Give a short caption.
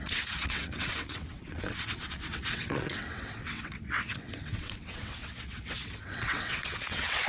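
Crinkly rustling and scraping of an aluminium metal-tape tag being handled, turned and slid over a plastic cutting mat.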